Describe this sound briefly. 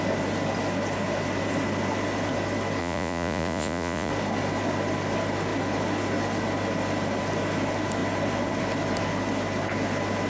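Aquarium filter or pump running: a steady mains hum with a constant watery bubbling and a thin, steady whine.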